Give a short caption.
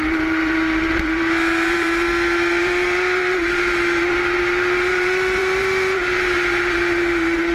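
Sport motorcycle engine and exhaust running steadily at cruising speed.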